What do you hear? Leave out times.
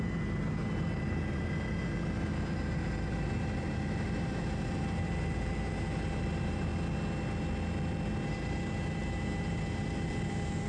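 Helicopter in flight heard from inside the cabin: a loud, steady drone of rotor and turbine engine with a steady high whine over it.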